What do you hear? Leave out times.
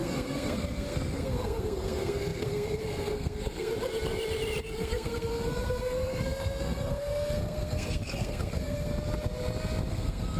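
Electric go-kart's motor whining from the driver's seat, its pitch rising on the straights and dropping into the corners, over a steady rumble of tyres and chassis.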